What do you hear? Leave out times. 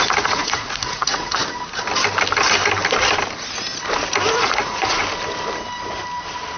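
Scale RC rock crawler driving over dirt and rock, heard from a camera mounted on the truck: the electric motor and geared drivetrain whirring, with irregular crunching and rattling from the tyres and chassis.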